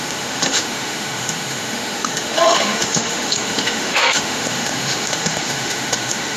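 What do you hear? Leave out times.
Scattered keystrokes on a computer keyboard: irregular sharp clicks over a steady background hiss.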